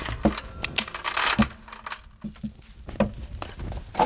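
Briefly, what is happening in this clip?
Iron chain rattling and clinking against a barred cell gate as it is handled, in several bursts of jangling.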